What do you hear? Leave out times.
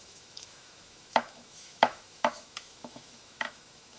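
Large wooden knitting needles clicking and tapping against each other at irregular intervals while stitches are bound off.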